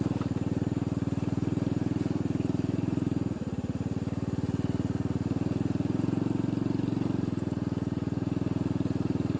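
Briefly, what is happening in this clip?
Small motorcycle engine running steadily while riding.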